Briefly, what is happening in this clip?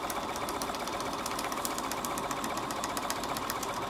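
Electric sewing machine stitching at a fast, even rate through fabric layers and foundation paper, in three runs with two short stops between them.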